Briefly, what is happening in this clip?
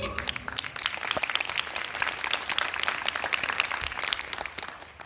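Audience applause.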